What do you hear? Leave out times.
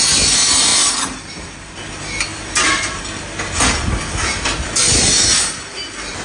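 Bicycle factory work noise.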